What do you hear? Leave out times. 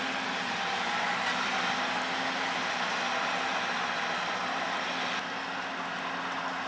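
Steady drone of heavy engines running, a low hum over a wash of mechanical noise, with a few brief knocks.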